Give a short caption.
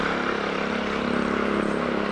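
A motorcycle engine running amid street noise.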